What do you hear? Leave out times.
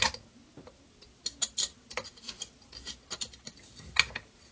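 Open-end wrench working a bolt at the base of a two-stage vacuum pump: scattered metal clicks and taps.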